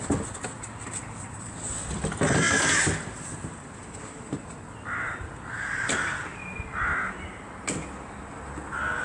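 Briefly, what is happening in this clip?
Crows cawing in short, repeated calls.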